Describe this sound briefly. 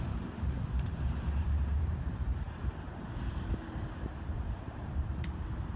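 Steady low rumble of road traffic noise, swelling louder now and then.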